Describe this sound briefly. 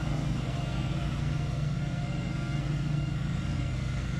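Small engine of a lawn-care machine running steadily at an even speed.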